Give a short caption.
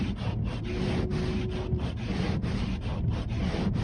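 Windshield wipers scraping back and forth over a film of ice on the windshield, heard from inside the car, after a spray of washer fluid.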